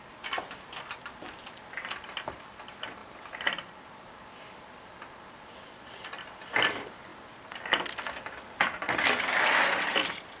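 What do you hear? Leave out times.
Close handling noises: scattered light clicks and taps.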